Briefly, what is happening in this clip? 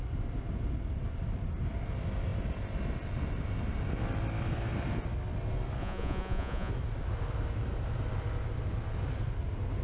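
Motorcycle engine running while riding, with heavy wind buffeting on the microphone.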